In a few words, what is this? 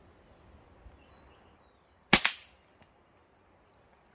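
gunshot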